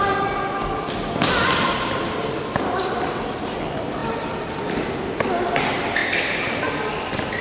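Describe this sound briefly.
Tennis rally.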